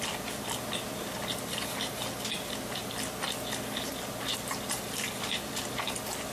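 A person chewing a mouthful of bacon cheeseburger close to the microphone: quiet, wet mouth sounds with many small clicks.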